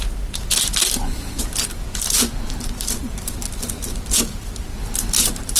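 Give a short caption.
A small blade chopping segments off a roll of striped epoxy putty, tapping down on a paper-covered wooden table in irregular sharp clicks.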